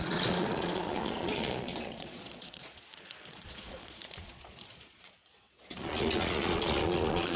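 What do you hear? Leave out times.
Automatic lift doors sliding open with a mechanical whirr.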